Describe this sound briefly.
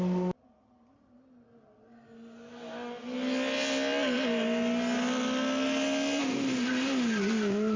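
Racing cars' engines at full throttle, several cars in turn, each climbing in pitch and dropping at gear changes as it accelerates through the bend. The sound breaks off abruptly between cars.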